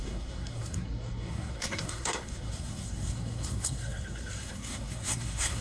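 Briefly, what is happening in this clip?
Greenery stems being handled and set into a glass vase.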